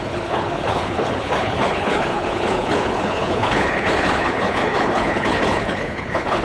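Train running on rails, its wheels clicking over the rail joints, with a thin steady whine that joins about three and a half seconds in.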